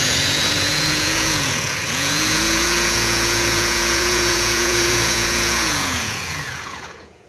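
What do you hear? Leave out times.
Electric mini chopper's motor whirring as its top is pressed down to chop beetroot finely.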